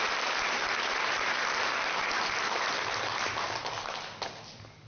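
Audience applauding, a dense steady clapping that thins out about three seconds in and dies away to a few scattered claps near the end.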